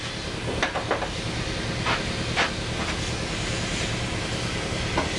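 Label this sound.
hand tools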